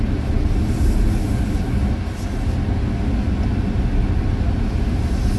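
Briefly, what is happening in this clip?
Road and engine noise heard inside the cab of a moving vehicle: a steady low rumble, with short hisses now and then.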